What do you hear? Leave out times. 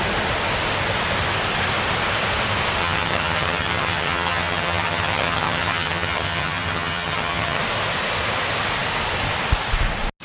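Waterfall rushing in a steady, loud roar of falling water.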